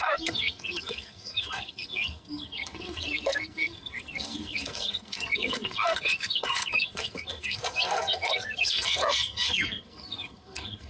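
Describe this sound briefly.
Francolin chicks giving short falling clucks and peeps while they feed.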